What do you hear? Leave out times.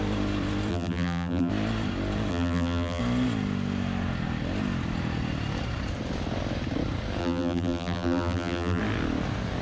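Dirt bike engine running hard, its revs rising and falling constantly under throttle.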